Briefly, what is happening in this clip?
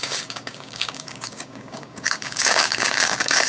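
Foil wrapper of a Pokémon trading card booster pack crinkling and tearing as it is pulled open by hand.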